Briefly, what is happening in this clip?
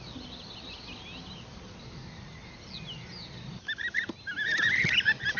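A crowd of domestic goslings peeping.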